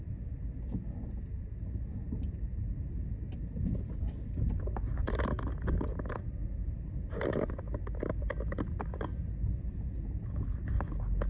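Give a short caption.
Car driving through city traffic: a steady low road and engine rumble with scattered rattles and knocks.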